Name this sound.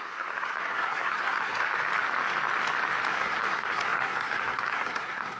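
audience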